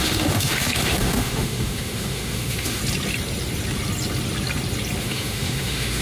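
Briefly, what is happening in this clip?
Kitchen faucet running steadily into a bowl of water in a sink, broken by bursts of splashing as a Timneh grey parrot bathes in the bowl.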